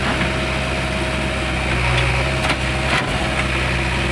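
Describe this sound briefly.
JCB 3DX backhoe loader's diesel engine running steadily as the backhoe digs and loads soil, with a thin whine that comes and goes.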